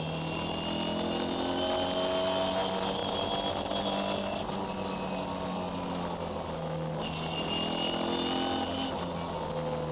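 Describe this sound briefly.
Ford Escort rally car's engine heard from inside the cabin, revving up hard and dropping in pitch at each of several gear changes as it accelerates.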